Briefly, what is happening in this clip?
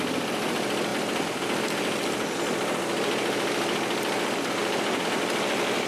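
Engine of a radio-controlled model aerobatic airplane running at a steady, even pitch as the plane comes in to land.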